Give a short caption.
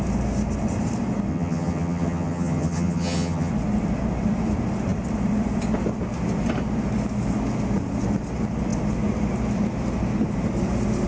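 Inside an N700 series Shinkansen car as it pulls away from the platform: a steady low rumble of the train running.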